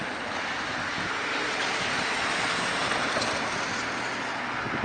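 Steady rushing outdoor noise of wind and distant city traffic, even throughout with no distinct events.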